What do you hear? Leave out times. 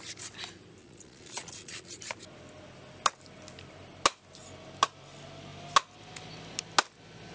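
Meat cleaver chopping cow leg skin on a round wooden chopping block.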